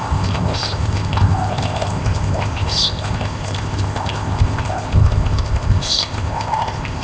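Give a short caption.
Small fountain birdbath's water bubbling up through the top terracotta pot and trickling steadily into the basin, with a few short high chirps now and then.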